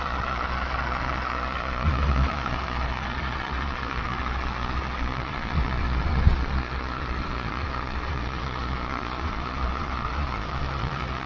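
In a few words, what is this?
background noise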